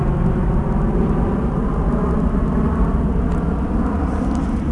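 Boeing 737 airliner's twin jet engines at climb power just after takeoff, heard from the ground as a steady low rumble that eases slightly near the end as the aircraft draws away.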